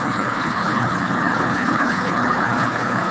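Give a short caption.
A motor vehicle's engine running steadily at close range, keeping the same pitch throughout.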